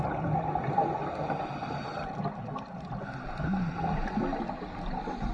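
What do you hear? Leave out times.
Underwater sound of bubbling and gurgling water.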